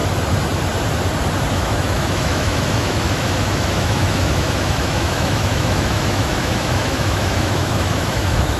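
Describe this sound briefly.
Waterfall cascading over boulders in a mountain creek: a steady rush of white water.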